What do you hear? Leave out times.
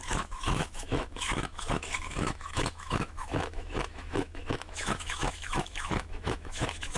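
Ice cubes bitten and chewed close to clip-on microphones.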